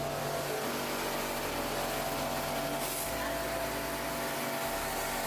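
Electric jet-spray pressure washer running steadily, a motor hum under the hiss of water spraying, as the AC coil is washed.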